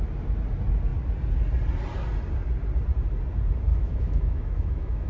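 Car driving on city streets, heard from inside the cabin: a steady low rumble of road and engine noise. It drops off suddenly just before the end.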